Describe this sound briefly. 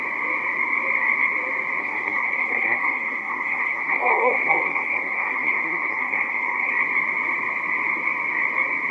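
Dense chorus of Pacific tree frogs calling steadily, many voices overlapping.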